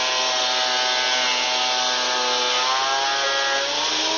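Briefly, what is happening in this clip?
DeWalt benchtop thickness planer running, its motor whine pitched lower while a board feeds through the cutterhead under load.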